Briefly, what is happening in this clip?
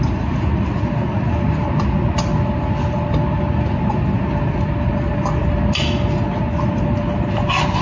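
Eating and handling of paper fast-food packaging over a steady low hum.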